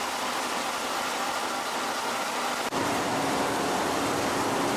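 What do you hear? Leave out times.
Steady din of sawmill machinery, with a log saw and powered roller conveyors running and a hissing, even noise.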